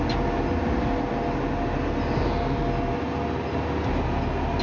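JCB Vibromax single-drum road roller running, its diesel engine giving a steady, loud noise with a few held tones, cutting in suddenly and joined by occasional sharp clicks.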